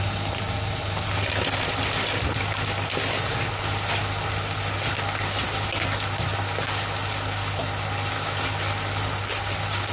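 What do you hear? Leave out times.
Plastic noodle packet crinkling as it is handled over a wok of vegetables sizzling in oil.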